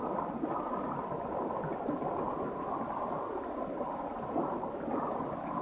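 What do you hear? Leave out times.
Shallow stream running over rocks and stones, a steady babble of flowing water.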